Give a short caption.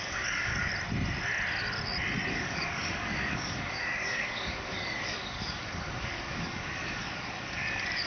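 A flock of birds calling overhead as it leaves its night roost: many short calls overlapping in loose bunches, over a steady low background rumble.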